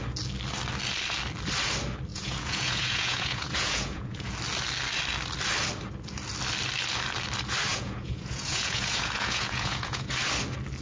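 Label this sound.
sand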